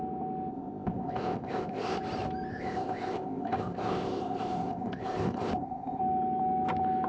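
Auto repair shop background noise: a steady machine hum with a constant high whine, and several hissing bursts between about one and five seconds in, with scattered light clicks.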